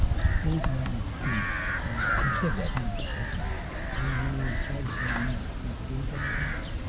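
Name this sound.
crow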